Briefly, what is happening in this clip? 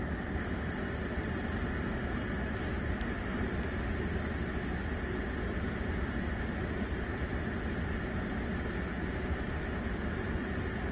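Steady car cabin noise heard from inside a car in slow traffic: an even hum and rush of the engine and road, with no breaks or changes.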